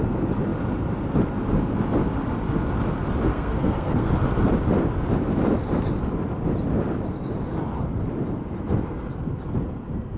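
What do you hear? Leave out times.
Wind rushing over the camera and motorcycle engine and road noise while riding along at speed.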